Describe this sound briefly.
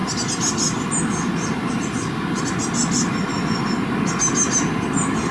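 Steady low hum of distant city traffic.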